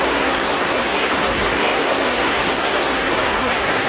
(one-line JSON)
{"title": "Gießen, Deutschland - Wieseck after Rainfall", "date": "2014-06-13 12:51:00", "description": "There had been a rain storm the night before, and the riverlet \"Wieseck\" sounded now much more impressive... compared to its usual state :)\nRecorded with a ZoomH4N", "latitude": "50.59", "longitude": "8.69", "altitude": "158", "timezone": "Europe/Berlin"}